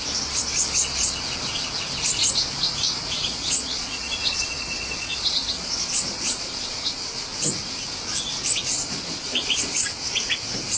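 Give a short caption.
European goldfinches chirping and twittering, a dense run of quick high-pitched notes, with fledglings begging at the nest while an adult feeds them.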